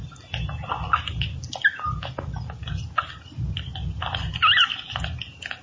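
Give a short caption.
Newborn Pinscher puppies nursing, with wet suckling and smacking sounds and a few short, high whimpering squeaks.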